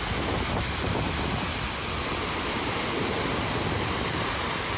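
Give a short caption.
Steady rushing of a large muddy waterfall, monsoon floodwater pouring over tiered sandstone ledges at Grand Falls, with wind buffeting the microphone in an uneven low rumble.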